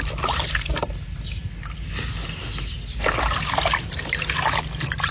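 Water poured from a cupped hand over a baby monkey in a plastic washbasin: a faint trickling and splashing, a little louder from about three and a half seconds in.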